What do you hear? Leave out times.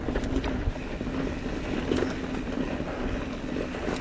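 Mountain bike rolling along a dirt trail.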